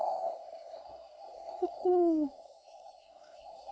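Spotted dove cooing: a short low note, then a longer deep note that falls in pitch, about two seconds in, with the next coo starting right at the end.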